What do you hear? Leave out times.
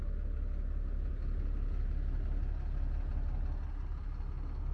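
Caterpillar 3126 inline-six diesel in a Freightliner FL70 truck idling steadily with a deep, even hum.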